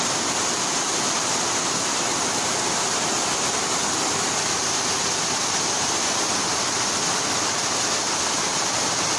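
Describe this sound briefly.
Multi-head computerized embroidery machines running, their fast needle action blending into a loud, steady, even noise.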